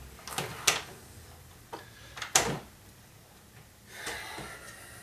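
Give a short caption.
A few sharp metal clicks and knocks as the cylinder hone and its electric drill are handled and set down.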